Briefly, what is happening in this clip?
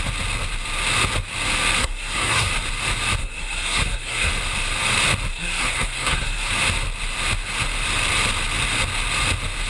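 Offshore powerboat running at speed across open water: a steady engine drone under a heavy rush of wind and water noise over the deck-mounted microphone.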